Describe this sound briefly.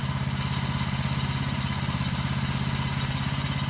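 Gasoline engine of a portable bandsaw mill running steadily.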